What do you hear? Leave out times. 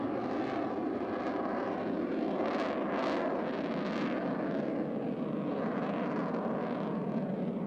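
Aircraft engines of the F-14 Tomcat and F-7F Tigercat running loud and steady as the planes fly low around the airfield.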